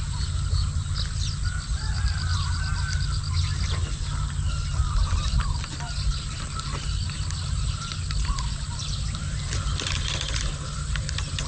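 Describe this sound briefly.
Birds chirping and calling over a steady low rumble of outdoor background noise.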